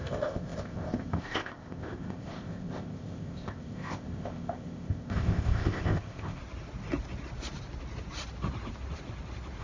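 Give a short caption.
Small handling sounds of paper and a pen: paperback pages rustling.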